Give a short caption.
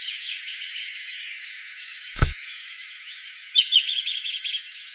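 Birdsong ambience: many small birds chirping and twittering, with a handful of sharp clicks along the way.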